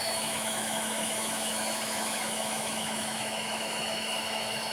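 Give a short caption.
Hair dryer running steadily, an even rush of air with a high, steady motor whine.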